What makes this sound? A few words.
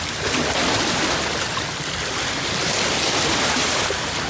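waves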